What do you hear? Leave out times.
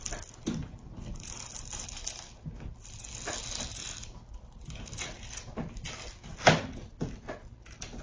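Small screwdriver prying a plastic side panel off the metal backing plate of an Apple Cinema Display, its strong adhesive peeling away: faint scratchy scraping in short stretches, with a few sharp clicks.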